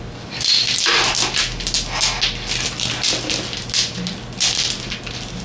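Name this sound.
baby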